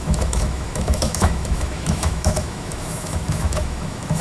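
Computer keyboard keystrokes: faint, quick, irregular taps as a line of text is typed, over a low steady hum.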